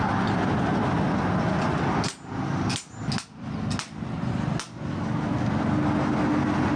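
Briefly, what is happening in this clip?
Two quick runs of sharp, ringing metal taps, about five each.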